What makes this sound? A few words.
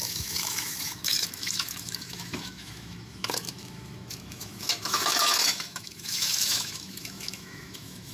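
water tap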